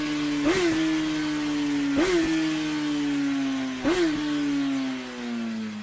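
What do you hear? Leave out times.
Suzuki GSX-S1000 inline-four running through an Akrapovič titanium slip-on exhaust at high revs, its pitch slowly falling. Three short, sharp blips break the note.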